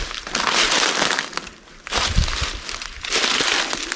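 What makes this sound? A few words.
footsteps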